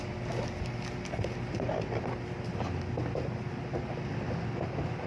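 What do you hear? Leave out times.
Irregular light clicks and taps of hard plastic parts and packaging being handled while unpacking an airsoft pistol, over a faint steady hum.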